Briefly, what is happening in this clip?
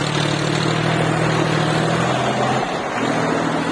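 John Deere tractor's diesel engine pulling a trailer loaded with soil.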